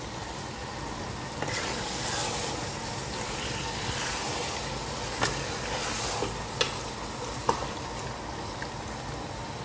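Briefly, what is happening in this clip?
Chicken in masala sizzling in a non-stick pot while it is stirred with a wooden spatula.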